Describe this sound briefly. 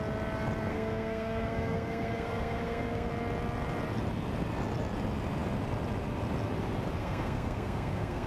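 Motorcycle engine pulling at highway speed, its pitch climbing slowly and shifting at a few gear changes, under a heavy rush of wind and wet-road noise.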